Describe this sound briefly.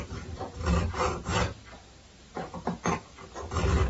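Flat hand file stroking across the metal edge of a pocket-watch case near its hinge. The strokes come in short runs separated by pauses.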